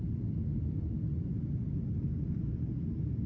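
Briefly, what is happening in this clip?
Jet airliner cabin noise during the descent to landing: a loud, steady low rumble of engines and airflow.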